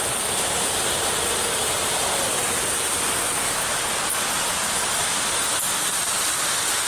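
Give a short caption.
Model trains running on the layout.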